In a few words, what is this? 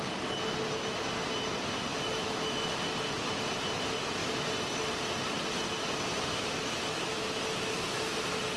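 train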